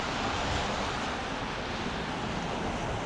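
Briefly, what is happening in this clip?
Steady hiss of rain and car tyres on a wet road, heard from under an umbrella.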